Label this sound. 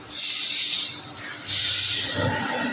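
hiss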